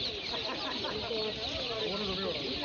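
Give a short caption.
A large mass of baby chicks peeping without pause, a dense high-pitched chirping, over a crowd of people talking, with a few knocks and clatters from baskets and boxes being handled.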